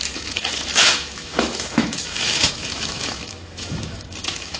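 Cardboard package and paper invoice being handled, rustling and crinkling, with a sharp crackle about a second in and a few smaller crackles just after.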